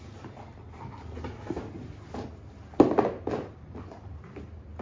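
Large cardboard shipping box being handled and opened: scattered scrapes, rustles and knocks of cardboard, the loudest a thump about three seconds in.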